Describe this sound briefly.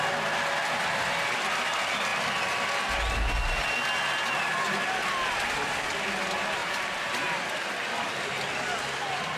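Baseball stadium crowd cheering and applauding a home run.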